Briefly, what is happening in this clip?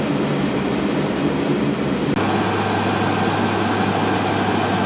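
Cockpit noise of a C-130J Super Hercules: the steady drone of its four turboprop engines and propellers, with a low hum that shifts abruptly in pitch and level several times.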